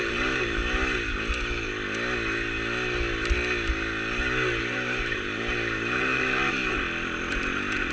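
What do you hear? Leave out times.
140 cc YX pit bike engine, a four-stroke single, running under load, its pitch rising and falling with the throttle. Frequent low thumps and rattles as the bike bounces over rough, rocky ground.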